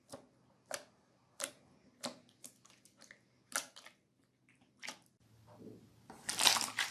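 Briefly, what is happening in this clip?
Hands working slime in a bowl.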